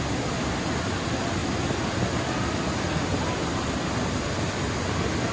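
Steady, even rush of the Varone waterfall pouring down its narrow rock gorge.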